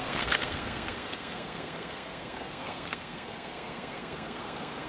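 Ocean surf breaking over coastal rocks: a steady wash of noise, with a few brief clicks about half a second in and again near the end.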